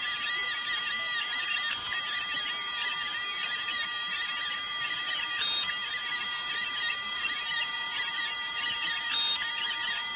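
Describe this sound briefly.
Snapmaker's stepper motors whining as the blade-holder toolhead traces curved puzzle cuts through foam board, the pitch wavering with each curve.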